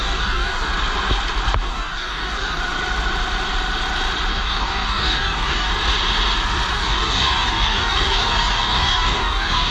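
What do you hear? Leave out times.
Racing go-kart's engine running under load with its pitch rising and falling with the throttle through the corners, heard among other karts from the driver's helmet, with heavy wind rumble on the microphone.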